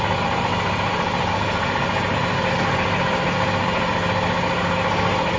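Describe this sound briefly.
Boutelje Honey Auger running steadily as it grinds crystallised honey: an even machine hum with a constant thin high whine.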